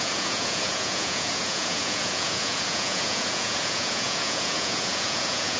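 Waterfall pouring over a rock ledge into a pool: a steady, even rush of falling water.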